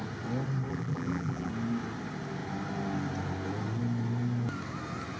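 An off-road vehicle's engine revving, its pitch rising and holding at a few steady levels in turn as it works through mud.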